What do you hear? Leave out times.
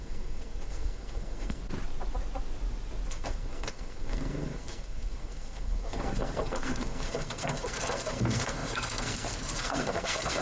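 Chickens clucking.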